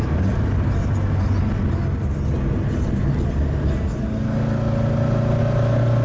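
Alfa Romeo GT 1600 Junior's twin-cam four-cylinder engine and road noise while driving, with a steady engine note coming through more clearly from about four seconds in.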